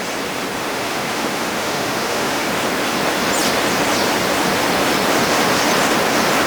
Soundscapes > Other
Windchimes and a passing commercial jet recorded from my condo's deck. Audio was then "doctored" in AVS Audio editor with echo and flanging ("chaos setting") effects. The result has an "outer space" sci-fi sound. It also sounds like something early Pink Floyd would do.